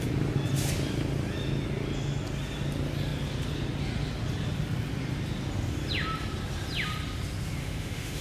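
Short, high animal calls that fall in pitch: a few near the start and two close together past the middle, over a steady low hum.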